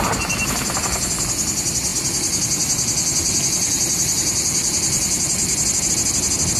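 Cicadas buzzing in a steady chorus with a fast, even pulse.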